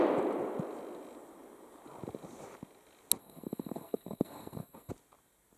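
The tail of a black-powder .32 rimfire shot from a Smith & Wesson tip-up revolver, fired a split second before, echoing away over about two seconds. About three seconds in comes one sharp, much quieter click, followed by lighter clicks and handling noise.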